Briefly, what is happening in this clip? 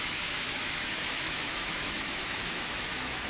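MPL 85 rubber-tyred metro train pulling out of the platform and running off into the tunnel.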